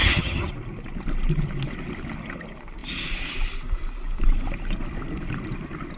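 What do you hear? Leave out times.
Scuba diver breathing through a regulator underwater.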